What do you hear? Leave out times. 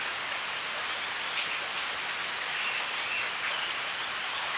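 Steady rain falling on leaves, with occasional sharp drip ticks.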